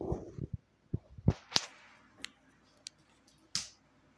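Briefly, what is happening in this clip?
Plastic toy packaging being handled and cut open with scissors.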